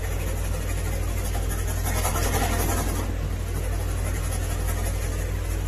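A soft 9B graphite pencil shading on sketchbook paper: a faint, steady scratching of the lead across the page as dark values are laid in.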